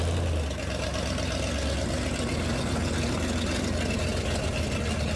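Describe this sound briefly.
A hot-rod coupe's engine idles with a low, pulsing beat.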